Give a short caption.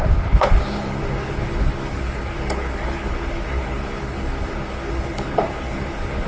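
Light clicks and knocks of a hand tool and parts being undone in a car's engine bay.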